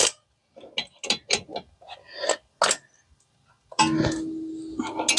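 Scattered metal clicks and clinks of a wrench working the caliper bolts on a car's front brake caliper as they are tightened. About four seconds in comes a longer noisy sound carrying a steady hum that lasts over a second.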